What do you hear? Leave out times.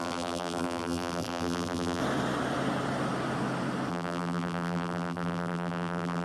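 A mobile crane's engine running steadily while hoisting a load.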